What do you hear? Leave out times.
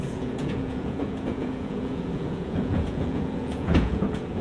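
Jomo Electric Railway 700 series electric train (ex-Keio 3000 series) running between stations: a steady rumble of wheels on rail with a faint steady hum, broken by irregular clicks and knocks as the wheels cross rail joints.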